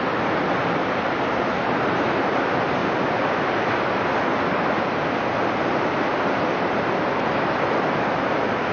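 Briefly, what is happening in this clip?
Steady rushing of a large waterfall, Nevada Fall, heard close up as a loud, even wash of water noise without a break.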